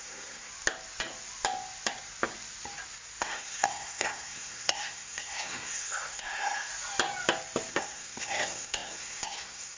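Metal spatula scraping and knocking against a metal wok while stir-frying. The knocks come about two to three a second, many with a short metallic ring. Under them runs a steady sizzle of chili paste and minced frog meat frying in oil.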